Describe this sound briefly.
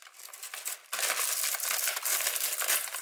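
Crinkling of a plastic bag of dried seaweed (miyeok) as it is handled and opened, with the brittle dried seaweed rustling and crunching as it is pulled out.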